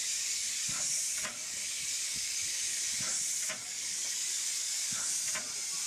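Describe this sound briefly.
Standing steam locomotive 56 548, a former Deutsche Reichsbahn class 52, hissing steam steadily.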